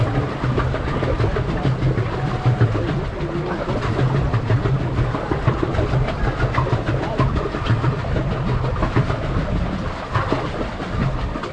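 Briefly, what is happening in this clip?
Pedal boat under way: water churning and splashing at the hull, with a steady clattering rattle from the boat's pedal-driven mechanism.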